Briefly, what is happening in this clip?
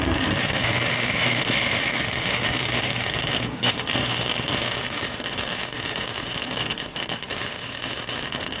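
Electric arc welding on steel: the arc's steady crackle and hiss as a bead is laid.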